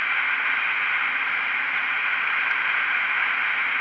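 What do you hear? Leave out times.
Steady wind and road noise from a KTM Duke 125 motorcycle riding at speed: an even hiss with no changes or sudden sounds.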